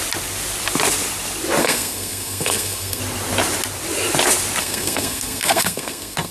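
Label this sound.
footsteps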